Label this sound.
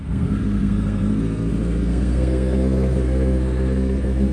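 motorcycle engine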